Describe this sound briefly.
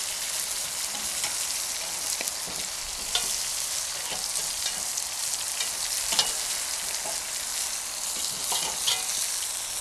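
Lamb shanks searing on a charcoal kettle grill's grate beside onions and garlic frying in a cast iron wok, sizzling steadily. A few short metallic clicks of tongs come as the shanks are turned.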